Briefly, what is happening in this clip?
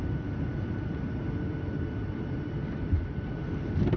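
Cabin noise of a jet airliner landing, heard from a window seat over the wing: steady engine and airflow rumble with a faint high whine.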